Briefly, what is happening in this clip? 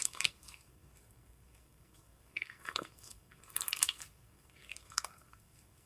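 Clear crunchy slime packed with hard plastic bead balls, squeezed and kneaded by hand. It crackles and clicks in about six separate squeezes with short pauses between, as the beads rub and roll against each other inside the slime.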